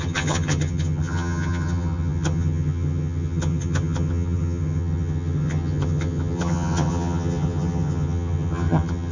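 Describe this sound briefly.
Metal socket and wrench clicking, scraping and rattling against the engine-bay parts as a socket is worked onto a hard-to-reach AC compressor mounting bolt. The socket will not seat because it is a 12 mm socket on a 13 mm bolt. Irregular light clinks and knocks come over a steady low hum.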